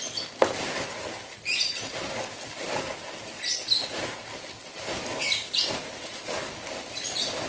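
Thin plastic disposable gloves crinkling and rustling in irregular bursts as gloved hands squeeze and mix cooked rice in a pot, with two light knocks near the start.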